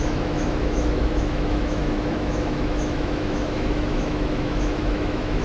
grosse klimalüftung unter holzüberdachung nahe dem zentralen city parkplatz
fieldrecordings international: social ambiences/ listen to the people - in & outdoor nearfield recordings